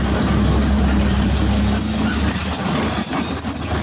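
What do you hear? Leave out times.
Crawler excavators working: a Volvo EC210B and a Komatsu PC210, their diesel engines running steadily.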